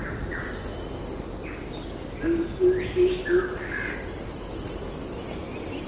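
Tropical forest ambience: a steady high-pitched insect chorus with scattered bird calls. A short run of four low notes, the loudest sound here, comes about two and a half seconds in.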